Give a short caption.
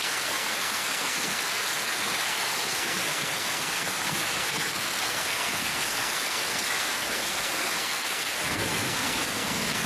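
Heavy rain falling hard and steadily, with low rolls of thunder a few times.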